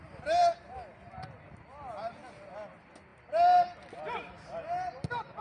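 Several men's voices calling and shouting out across a football pitch during a warm-up, with two louder shouts about half a second in and about three and a half seconds in. A single sharp knock is heard near the end.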